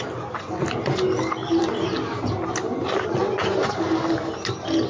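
Close-up eating sounds: wet chewing and lip smacking, with irregular sharp clicks as fish and saucy rice are eaten by hand.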